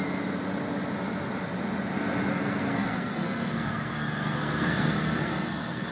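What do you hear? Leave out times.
A military 6x6 truck's Cat 3126 turbo diesel running as the truck drives, its engine note rising and falling, with the steady hiss of water spraying from its sprayers.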